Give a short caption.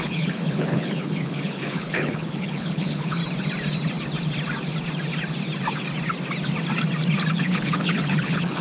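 A large flock of five-week-old pasture-raised broiler chickens clucking and peeping in a steady, busy chatter.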